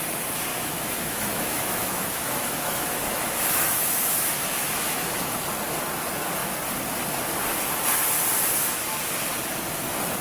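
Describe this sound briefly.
Steady hiss and whir of a running shrink-sleeve labelling line as empty PET bottles pass through.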